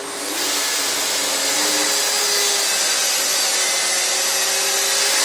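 Festool plunge-cut track saw switched on together with its connected dust extractor. The motor spins up over about a second, then runs steadily with the extractor's hiss as the saw is pushed along its guide rail through a wood panel.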